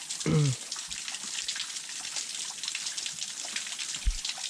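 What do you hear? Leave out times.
Spring water trickling and splashing over rocks: a steady, crackly patter of small splashes.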